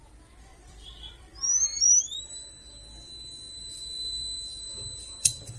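Small buzzer on a homemade transistor fire-alarm circuit switching on as the soldering iron's heat trips the fire sensor. About one and a half seconds in it gives a couple of chirps rising in pitch, then settles into a continuous high-pitched tone. A single sharp click comes near the end.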